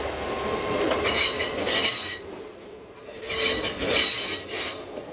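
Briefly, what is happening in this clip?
Train wheels squealing.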